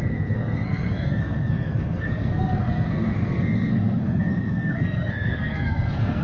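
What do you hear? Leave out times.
Vekoma suspended looping coaster train running along its steel track, a steady low rumble, with wind buffeting the microphone.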